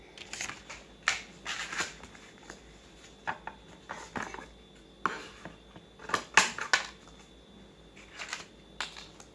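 Green craft paper being handled and cut with scissors: irregular crisp rustles and snips, thinning out near the end.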